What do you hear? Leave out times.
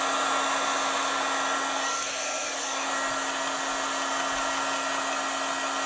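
Wagner heat gun running steadily with a continuous blowing rush, a low hum and a thin high whine, drying wet sprayed ink on thick cardstock.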